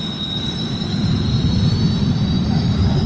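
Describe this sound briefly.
Kawasaki T-4 jet trainers' turbofan engines whining steadily at taxi power, one high steady tone over a low rumble.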